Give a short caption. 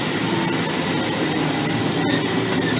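Onboard running sound of a Kotoden 1300-series electric car (ex-Keikyu old 1000-series): steady wheel-on-rail rumble that slowly eases off.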